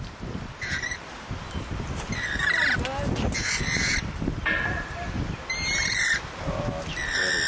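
Lorikeets screeching: short, harsh calls one after another about every second, over a steady low rumble.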